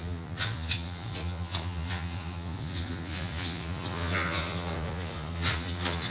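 Water dripping from a leaking joint in PPR water pipes under hydrostatic test pressure, heard as scattered small clicks and taps over a steady low hum.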